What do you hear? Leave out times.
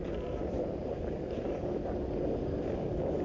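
Wind noise buffeting an action camera's microphone as the rider glides down a groomed ski run.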